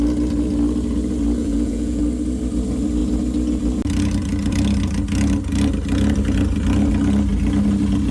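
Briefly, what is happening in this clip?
Yamaha XS1100's air-cooled inline-four engine running at a steady idle through its chrome muffler.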